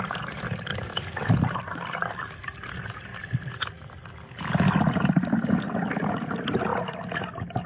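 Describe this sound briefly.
Water gurgling and rushing around an underwater camera in irregular gushes.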